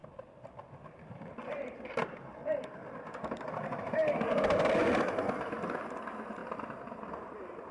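Skateboard wheels rolling fast over wet, rough pavement. The rolling roar builds to its loudest about halfway through and then fades, with a sharp clack about two seconds in.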